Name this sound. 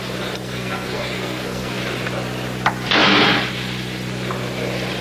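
clicking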